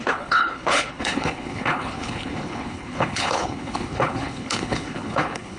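Metal spoon and steel cookware clinking: a string of irregular sharp clinks over about five seconds, one ringing briefly about half a second in.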